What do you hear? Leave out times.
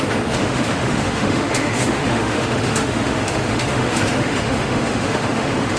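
Light metallic clicks and taps of nuts and a small wrench on a scooter steering-damper bracket as the bolts are fitted and tightened.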